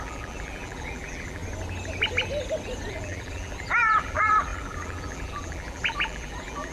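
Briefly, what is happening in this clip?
Wild birds calling in the bush.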